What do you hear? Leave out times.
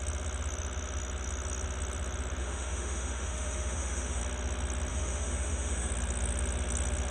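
New Holland L85 tractor's turbo-diesel engine running steadily under load while driving a PTO-powered two-stage snowblower through wet snow: a continuous deep drone with the blower's whir.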